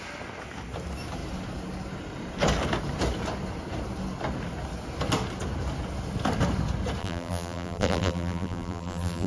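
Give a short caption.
Mack LR garbage truck with a Heil Odyssey automated body at work.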